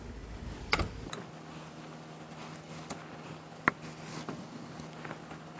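Steam iron worked over the fur hem of a mink vest: faint rubbing and handling of fur and fabric, with two sharp light knocks about a half and three and a half seconds in. A low rumble stops just after the first knock, leaving a steady low hum.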